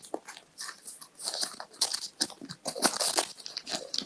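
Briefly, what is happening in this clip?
Thin frosted plastic wrapping crinkling and rustling as it is handled around a clear phone case, in irregular short crackles that come louder now and then.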